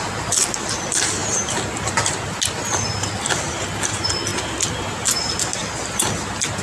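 Close-up chewing and lip-smacking of a mouthful of green bean, heard as irregular sharp mouth clicks about one to two a second.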